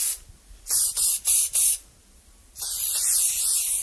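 Aerosol spray can hissing in bursts: one spray cuts off just after the start, a quick run of short sprays follows a second or two in, then one long spray near the end.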